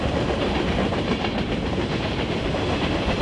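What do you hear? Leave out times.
A freight train of empty covered grain hopper cars rolling past, with steady wheel and rail noise and a clickety-clack of wheels over the rail joints.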